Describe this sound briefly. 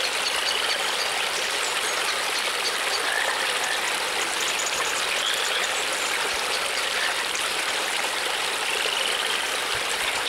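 Steady running water, like a stream.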